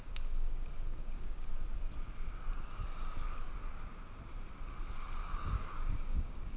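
Wind buffeting the microphone of a camera on a moving bicycle, a steady rumble with gusty thumps, mixed with road noise. A car passing on the road alongside swells the noise about five seconds in.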